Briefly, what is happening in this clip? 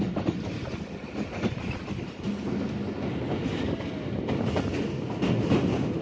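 A Pakistan Railways passenger train running along the line, heard from on board: a steady noise of wheels on the rails with a continuous clickety-clack over the rail joints.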